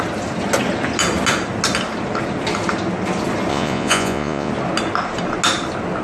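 A spoon and fork clinking and scraping against ceramic bowls in irregular, sharp clinks while noodles are eaten quickly, the loudest clink near the end.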